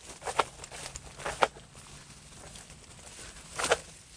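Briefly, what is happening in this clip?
Footsteps through tall grass.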